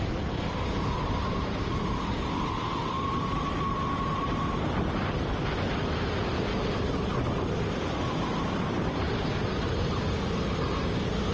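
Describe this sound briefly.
Go-kart engine running hard, its pitch drifting up and down as the kart speeds up and slows, over a dense steady rush of noise.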